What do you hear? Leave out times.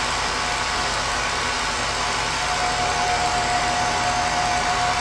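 Film projector running with a steady mechanical whirr. A high steady hum over it fades out and comes back a few times.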